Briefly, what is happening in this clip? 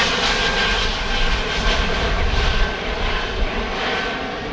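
Jet airliner passing by on departure.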